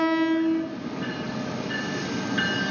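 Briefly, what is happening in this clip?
Horn of an NJ Transit ALP-46 electric locomotive sounding four long blasts as the train approaches.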